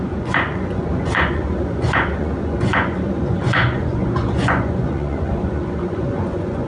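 Knife chopping through a banana blossom onto a wooden cutting board: six sharp chops at an even pace, a little under a second apart.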